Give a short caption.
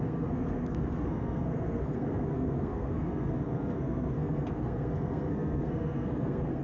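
Steady low drone of an airliner cabin in flight: engine and airflow noise.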